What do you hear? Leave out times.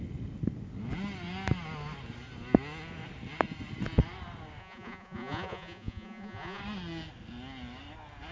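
Kawasaki KX85 two-stroke dirt bike with a newly fitted engine, revving up and easing off again and again as it is ridden, its pitch climbing and falling with each burst of throttle. Several sharp clicks cut across it, louder than the engine.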